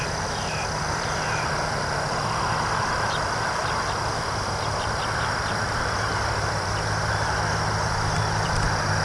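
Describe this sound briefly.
Wetland ambience: a steady high-pitched insect drone, with a continuous hiss of background noise and a low steady hum underneath.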